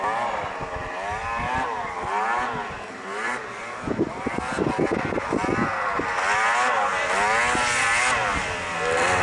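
Snowmobile engines revving up and down over and over, the pitch rising and falling. From about eight and a half seconds in, a much louder engine close by revs hard.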